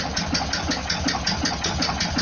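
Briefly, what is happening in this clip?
Miniature twin-cylinder hot-bulb semi-diesel engine running on kerosene, firing in a fast, even, unbroken beat of sharp knocks.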